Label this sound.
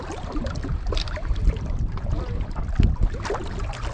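wind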